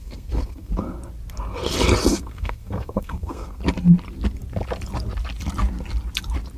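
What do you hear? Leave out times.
Close-miked eating sounds: wet chewing and mouth clicks throughout.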